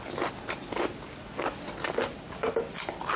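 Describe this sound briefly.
Crisp crunching bites and chewing of raw fresh vegetables and green mango, a string of sharp, irregular crunches.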